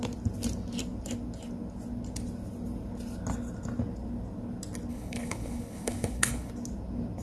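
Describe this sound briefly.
Scattered small clicks and taps from hand tools and phone parts being handled during a phone battery repair, over a steady low hum.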